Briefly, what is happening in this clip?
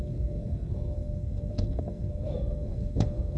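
Steady low rumble under a constant faint hum, with scattered knocks and clicks as a large bass is landed by hand into a bass boat and handled.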